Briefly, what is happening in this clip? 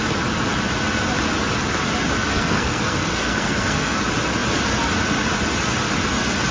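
Steady rain falling on a flooded paved courtyard, an even hiss of water, with a faint steady machine hum underneath.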